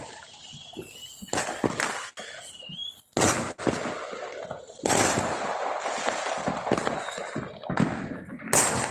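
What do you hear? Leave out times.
Fireworks and firecrackers going off one after another, sharp bangs with crackling between them and hardly a pause.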